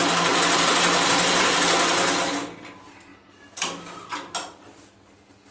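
Domestic sewing machine running steadily as it stitches a pocket seam, stopping suddenly under two and a half seconds in. About a second later come three short clicks.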